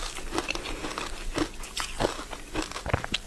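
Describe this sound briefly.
Close-miked biting and chewing of soft powdery ice: a dense, continuous run of small crunches and crackles.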